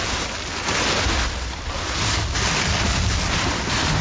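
Clear plastic wrap and plastic bags crinkling and rustling in swells as gloved hands dig through them, over a low rumble of wind on the microphone.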